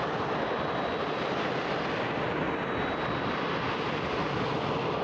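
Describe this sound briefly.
Kawasaki T-4 trainer's twin turbofan jet engines on the runway: a steady high whine throughout.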